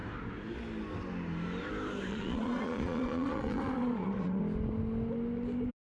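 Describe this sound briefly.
Rally car engine on a stage, its pitch rising and dropping repeatedly with gear changes and throttle lifts.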